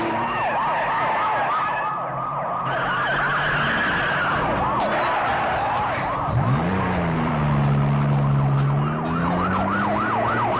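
Several police sirens wailing and yelping, their pitch sweeping up and down fast. About halfway through, a car engine revs up sharply and holds high for a few seconds.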